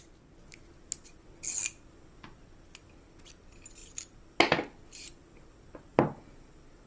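Small steel parts of an S&W M&P15-22 bolt clicking and clinking as it is taken apart by hand, with scattered light clicks and two louder knocks about four and a half and six seconds in.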